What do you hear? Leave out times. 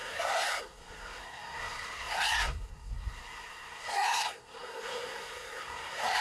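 Flypro XJaguar racing quadcopter's motors and propellers whining, the pitch wavering with throttle as it flies.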